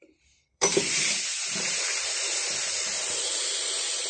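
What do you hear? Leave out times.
Tap water running into a porcelain washbasin.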